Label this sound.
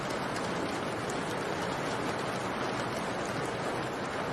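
thunderstorm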